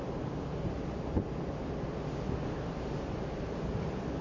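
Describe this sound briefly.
Wind buffeting the microphone over a steady rush of open sea.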